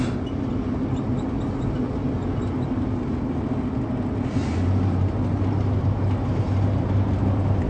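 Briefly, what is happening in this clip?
Vehicle engine and road noise heard from inside the cab while driving: a steady low drone, with a few short clicks along the way.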